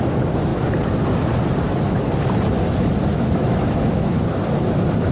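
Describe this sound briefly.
Steady low rumble of jet airliners running at an airport, mixed with wind buffeting the microphone.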